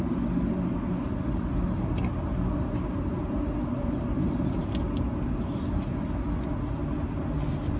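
Steady low vehicle rumble heard inside a car's cabin, with a few faint light clicks.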